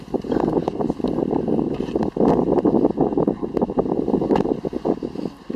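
Wind buffeting the camera microphone: a rough, uneven rumbling noise that rises and falls in gusts.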